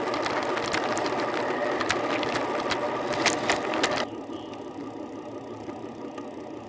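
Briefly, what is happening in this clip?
Riding noise picked up by a bicycle-mounted camera: steady road and wind rush with rattling and frequent sharp clicks from the bike and mount.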